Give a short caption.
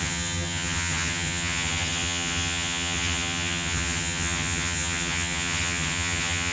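High-pressure water jet spraying onto LED floodlights and wet asphalt in an IP66 powerful-water-jet test: a loud steady hiss with a machine drone underneath.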